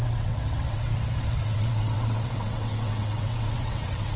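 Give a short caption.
Diesel engine of heavy earthmoving machinery running steadily with a deep rumble.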